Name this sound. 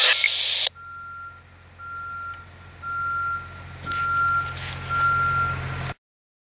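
radio scanner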